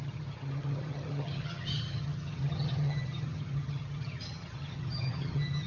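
A steady low rumble with a few faint high chirps over it.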